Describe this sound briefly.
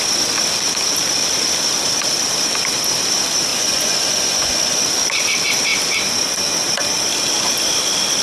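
Steady high-pitched insect chorus.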